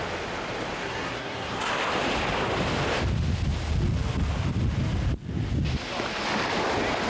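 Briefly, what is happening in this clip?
Surf washing on a beach, with wind buffeting the camcorder microphone at times.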